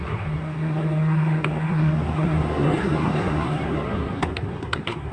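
A passing vehicle's engine hum swells and fades. Near the end come a few sharp clicks as the plastic fairing panel of a Honda CBR150 is pulled free of its clips.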